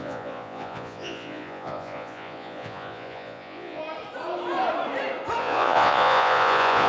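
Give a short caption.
Basketball game in a gym: a ball bouncing on the hardwood court amid players' voices.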